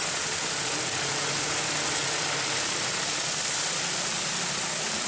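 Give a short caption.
DJI Agras T40 agricultural spraying drone's rotors running, a loud steady whirring drone with a faint low hum under it.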